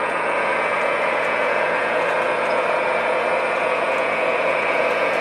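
Model trains running on a three-rail layout: a loud, steady mechanical hum of locomotive motors and wheels rolling on the track, with no chuffing rhythm.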